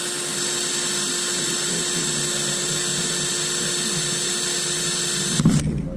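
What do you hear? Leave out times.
Hand-held power drill with a #40 bit running steadily, drilling out the head of an AD rivet that holds a nut plate.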